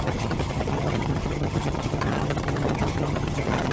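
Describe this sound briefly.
Wind rushing over the microphone at the window of a moving train, over the steady low rumble of the train running along the track.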